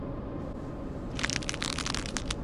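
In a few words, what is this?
computer keyboard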